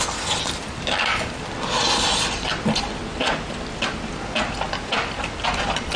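Close-up chewing of a mouthful of grilled enoki mushrooms: wet mouth clicks and smacks about twice a second, with a longer, noisier smack about two seconds in.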